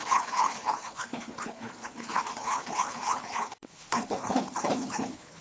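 A slotted spatula stirring and scraping thick wheat halwa in a kadai, a quick rhythmic squelching of about three strokes a second, briefly cutting out about three and a half seconds in. The halwa has thickened into a glossy mass that pulls away from the pan, the stage at which it is nearly done.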